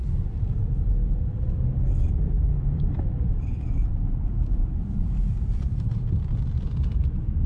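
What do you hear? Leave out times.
Car's engine and tyres running at low speed, a steady low rumble heard from inside the cabin.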